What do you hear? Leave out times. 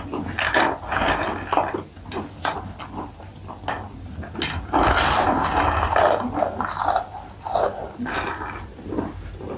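People chewing and crunching Kurkure, crunchy corn-puff snacks, in irregular crackly bites.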